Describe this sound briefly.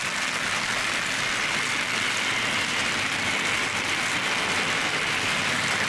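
Steady rushing noise of heavy rain mixed with the jet engines of a Boeing 787 Dreamliner on final approach, growing slowly louder as the airliner comes closer.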